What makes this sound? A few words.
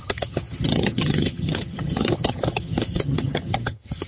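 hammer and chisel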